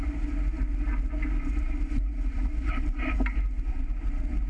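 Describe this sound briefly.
Steady rush of water along a sailing catamaran's hull and wind buffeting the microphone as the boat sails fast, spray flying off the bow, with a heavy low rumble.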